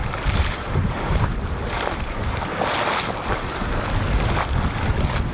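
Wind buffeting the microphone with a gusting low rumble, over the gurgle and splash of a boiling mud pot bubbling up in a geothermal pool.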